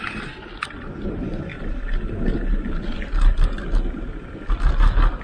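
Wind buffeting the microphone of a moving ride camera, with uneven gusts of low rumble about two seconds in and again around five seconds, over road noise and small rattling clicks.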